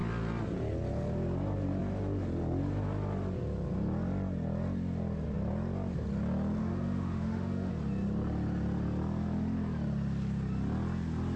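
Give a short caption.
ATV engine running steadily.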